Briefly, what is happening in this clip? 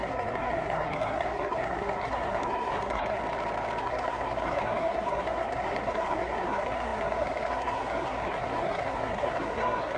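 Riding lawn mower engine running steadily at a constant speed, with an even high hum over a low rumble.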